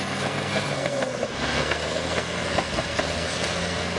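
Caterpillar crawler bulldozer's diesel engine running steadily under load as the dozer pushes dirt with its blade.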